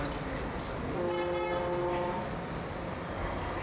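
A horn-like steady chord sounding once for a little over a second, starting about a second in, over a steady low hum.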